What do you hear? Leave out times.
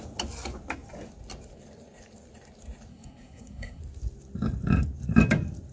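Lug nuts being unthreaded by hand from a truck's front wheel studs, with small metal clinks.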